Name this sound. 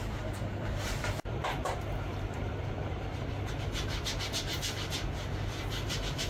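spray can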